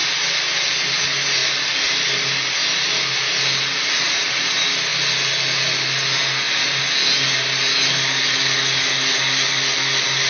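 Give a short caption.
Angle grinder running steadily, scouring rust off a steel pipe with an abrasive attachment.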